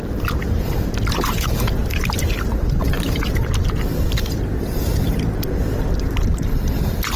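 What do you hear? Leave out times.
A hand sloshing and digging through shallow seawater into soft mud, feeling for small clams, with scattered little splashes. Under it runs a steady low rumble of wind on the microphone.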